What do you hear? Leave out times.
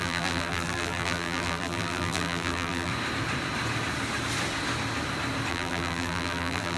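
Snack production line machinery running steadily: motors and conveyors giving a continuous hum with a thin, steady higher tone over it.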